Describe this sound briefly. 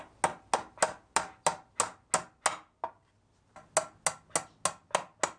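Metal hand-tool work on a sandwich maker's hinge: scattered light clicks and taps of handling.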